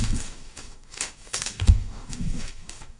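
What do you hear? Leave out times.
Trading cards and card boxes being handled on a tabletop: several soft thumps as things are set down, with clicks and rustling of card stock and wrappers in between.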